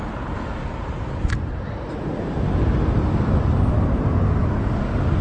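Road traffic passing close by on a city street, a steady rumble that grows louder about halfway through, with one brief click.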